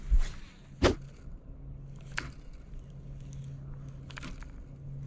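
Baitcasting rod and reel being cast and then worked: a low thump near the start, a sharp click about a second in, and a few fainter clicks a second or two apart, over a low steady hum.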